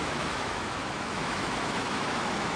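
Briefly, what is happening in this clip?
Steady rush of water and wind as a coastal ship's bow cuts through calm sea, the bow wave spraying along the hull.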